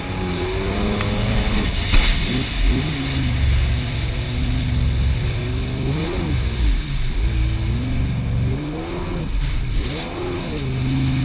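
Yamaha WaveRunner personal watercraft engine running under way, its pitch rising and falling as the throttle is worked, with rushing spray and wind noise. It eases off and comes back up twice, and a single sharp knock sounds about two seconds in.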